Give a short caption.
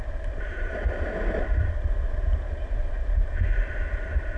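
Underwater sound picked up by a camera in its waterproof housing: a steady low rumble with a few steady humming tones.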